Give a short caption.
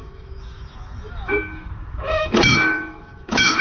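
Warning bell of an old cable-operated mechanical railway crossing gate, struck over and over with a ringing clang as the barriers are lowered.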